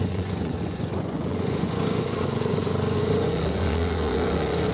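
Bajaj Pulsar NS 125's single-cylinder engine running steadily under load as the bike climbs a rough road. Its note dips and rises slightly about three and a half seconds in.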